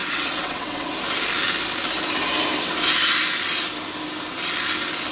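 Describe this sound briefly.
A belt grinder grinds a steel knife blank over a steady machine hum.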